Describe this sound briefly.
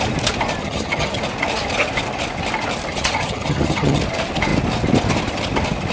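Vintage stationary engines running slowly.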